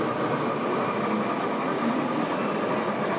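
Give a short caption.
N-scale model steam train running along the layout track, a steady rolling sound over the background noise of an exhibition hall.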